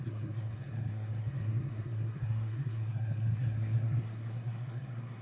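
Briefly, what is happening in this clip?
Grain train's diesel locomotive running with a steady deep hum.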